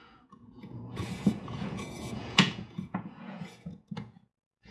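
Airgun barrel shroud being worked over the barrel liner and its O-ring supports: a scraping rub with a sharp click about two and a half seconds in, and a couple of lighter knocks.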